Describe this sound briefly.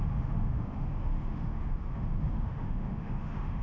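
Steady low rumble of a car being driven at city speed, engine and tyre noise heard from inside the cabin.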